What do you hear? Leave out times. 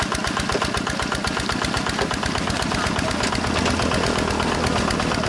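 Single-cylinder Yanmar diesel engine of a Quick G1000 hand tractor running steadily under ploughing load, with a rapid, even firing beat.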